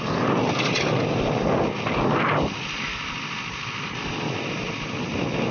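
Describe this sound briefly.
Case 580 Super M backhoe loader's diesel engine running steadily as the backhoe arm is worked.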